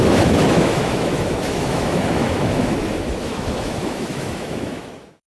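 Ocean surf washing onto a beach, a steady rush of waves that slowly eases off and cuts out about five seconds in.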